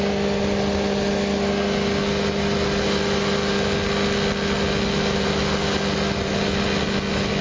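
Powered parachute engine running steadily at cruise power in flight, an even drone that holds one pitch throughout, with a rush of air noise.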